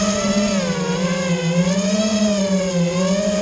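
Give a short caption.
The electric motors and propellers of an FPV quadcopter whining in flight, the pitch wavering up and down continually with the throttle.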